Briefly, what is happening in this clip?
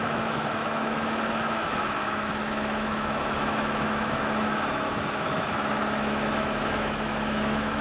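Engine of a railcar-mounted tie-handling crane running steadily, with a steady high whine over it.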